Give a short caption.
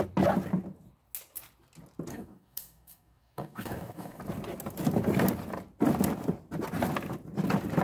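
Dry pruned fruit-tree branches clattering and scraping against each other and the plastic tub as they are laid by hand into its bottom: irregular knocks and rattles.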